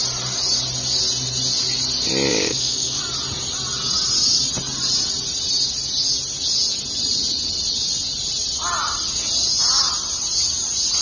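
Cicadas singing in a steady, high-pitched drone, with a fainter pulsing about twice a second woven through it.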